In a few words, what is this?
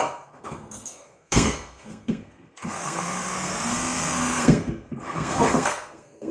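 cordless drill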